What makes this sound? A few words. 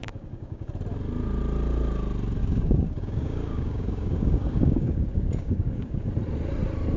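vehicle engine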